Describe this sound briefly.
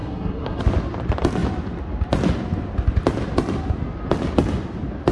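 Aerial fireworks shells bursting in quick succession.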